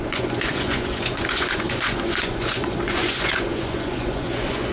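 Fingers pressing and smoothing a glued paper label onto a brown paper bag: a run of short paper rustles and taps that thins out over the last second or so.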